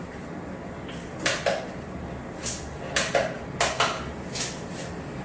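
Computer monitor's front-panel buttons clicking faintly, about seven light presses spread over a few seconds, as the monitor's input source is switched from one laptop to the other.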